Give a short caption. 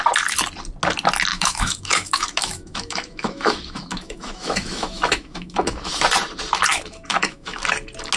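Close-miked chewing of a mouthful of jajangmyeon noodles in black bean sauce: wet, irregular clicking mouth sounds with short pauses.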